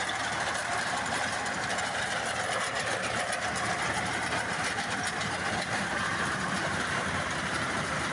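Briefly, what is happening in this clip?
Tractor engine running steadily while its mounted grass-cutting machine chops through tall fodder grass, a dense continuous mechanical noise.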